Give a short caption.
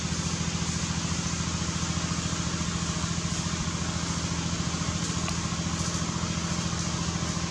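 A steady low mechanical hum, like a running motor, continues without change.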